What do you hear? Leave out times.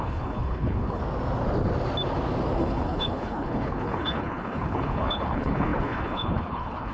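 Motorcycle riding along the road, engine and road noise under heavy wind buffeting on the microphone.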